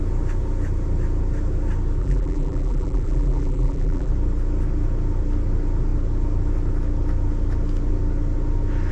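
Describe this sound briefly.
Steady low background rumble with a faint steady hum, and a few faint short scratches of a pen on sketchbook paper.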